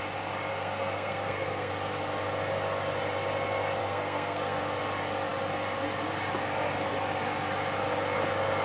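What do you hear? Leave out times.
Steady mechanical hum with several held tones, slowly growing louder, with no animal calls.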